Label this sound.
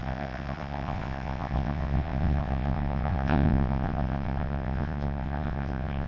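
machinery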